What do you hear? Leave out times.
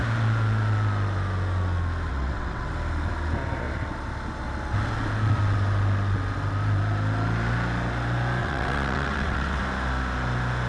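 BMW R 1200 GS boxer twin engine running on the move, its pitch rising as the throttle opens and falling as it closes again, several times through a series of bends, over a steady rush of wind.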